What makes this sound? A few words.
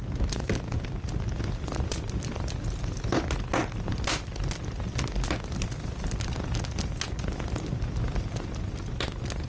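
fire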